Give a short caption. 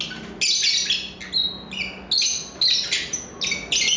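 Lovebirds chirping.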